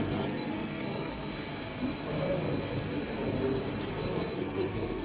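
A running wire and cable extrusion line makes a steady low machine hum, with a constant high-pitched whine over it.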